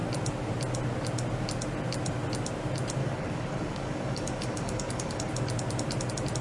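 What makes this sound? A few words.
clicks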